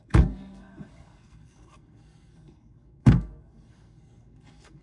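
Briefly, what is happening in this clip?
Cardboard shipping boxes being set down and stacked.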